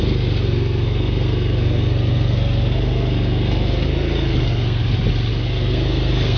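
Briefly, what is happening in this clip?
Small motorcycle engine running at low speed, its note wavering slightly as the throttle is eased.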